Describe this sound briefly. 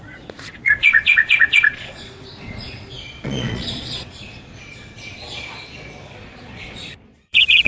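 Canary singing in loud bursts of rapid trills.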